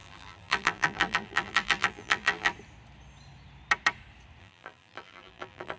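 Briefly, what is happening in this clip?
Metal sardine tins knocking and tapping against a wooden board as the fish is shaken and scraped out. Scattered sharp clicks, with two bursts of rapid taps.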